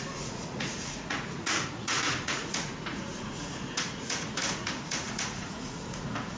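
Handwriting: an irregular series of about a dozen short, scratchy strokes and taps as an answer is written out.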